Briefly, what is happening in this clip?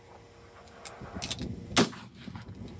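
Rifle shots from a prone firing line of classic service rifles firing sighting rounds.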